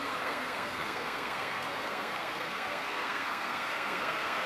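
O gauge two-rail model trains running along the metal track, a steady rolling rumble of wheels on rails.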